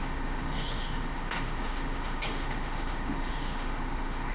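A ceramic plate set down on a table with one sharp clink about a second in, and a lighter click about a second later, over a steady low hum.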